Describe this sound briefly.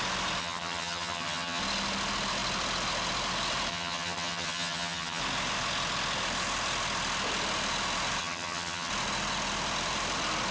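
Caterpillar D7R Series II bulldozer's diesel engine idling steadily.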